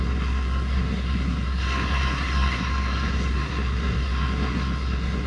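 John Deere 9670 STS combine running under load while harvesting wheat: a steady low drone of engine and threshing machinery, with a brief rush of higher noise about one and a half seconds in.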